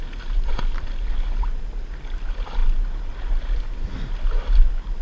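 Wind buffeting the microphone with a fluctuating low rumble. Faint distant voices come through now and then, and there is a single sharp knock about a second in.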